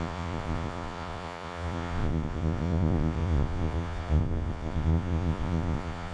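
Wind buffeting the microphone in uneven gusts over a steady rushing hiss, the gusts heavier through the middle.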